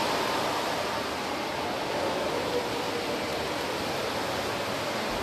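Steady, echoing wash of splashing water in an indoor swimming pool as a field of backstroke swimmers push off and kick away from the start wall.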